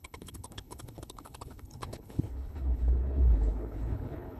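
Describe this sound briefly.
Towel fabric and sheet material rustling and crinkling as they are handled and spread flat on a table, with dull low thumps of handling against the tabletop.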